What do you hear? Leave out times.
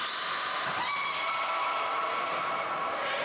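Volleyball rally in a sports hall: the ball struck several times by players' hands and arms, shoes squeaking on the wooden floor, and girls' voices shouting from the court and the sidelines, all echoing in the hall.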